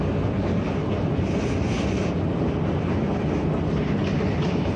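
Steady low rumble and hum of an airport terminal concourse, with no distinct events.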